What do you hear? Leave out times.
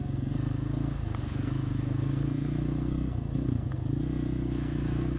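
Yamaha Raptor 125 ATV's single-cylinder four-stroke engine running under way, its pitch rising and falling as the throttle opens and closes.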